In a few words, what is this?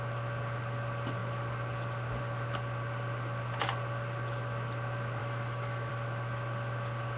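electrical hum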